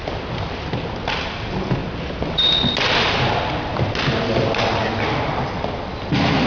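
Sharp thumps and slaps from two people training Wing Chun chi sao, echoing in a large hall. A loud one comes about two and a half seconds in, just after a short high squeak, and another about six seconds in, with lighter ones between.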